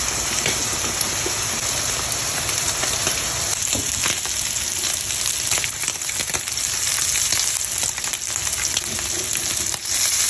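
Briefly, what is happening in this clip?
Onion and tomato sauce sizzling in a frying pan on the stove.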